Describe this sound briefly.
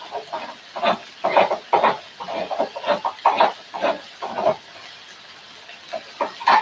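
Kitchen utensils clattering: a spoon knocking and scraping against a pan or tin.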